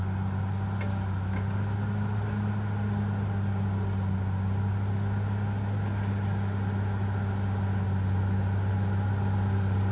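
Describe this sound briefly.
Caterpillar D6R XL bulldozer's diesel engine running steadily under load as the dozer pushes soil with its blade.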